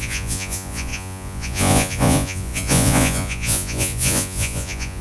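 Irregular light clicks and clinks of small objects being handled, with a few louder muffled knocks about two and three seconds in, over a low steady hum.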